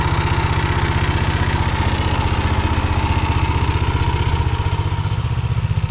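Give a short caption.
Motor Sich walk-behind tractor's engine running steadily under load as it pulls a plow through the soil.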